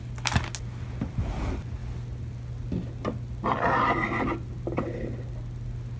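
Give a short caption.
Objects being handled and set down on a desktop.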